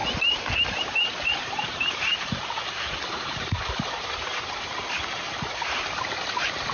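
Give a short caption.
Countryside ambience of calling wildlife: a steady high pulsing trill.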